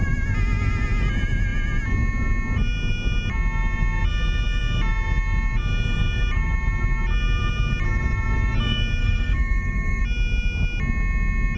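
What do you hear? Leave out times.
German two-tone police siren (Martinshorn) sounding continuously in an even high–low alternation, heard from inside the car over steady engine and tyre noise.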